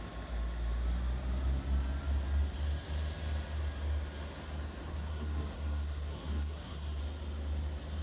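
South Western Railway Class 159 diesel multiple unit pulling away from the station, its diesel engines running under power as it departs. A deep rumble swells and fades throughout.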